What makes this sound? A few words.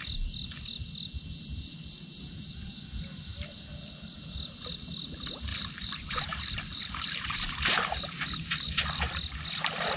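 insects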